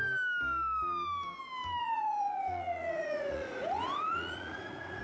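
Fire engine siren wailing: one long tone that falls slowly for about four seconds, then sweeps quickly back up and holds high near the end.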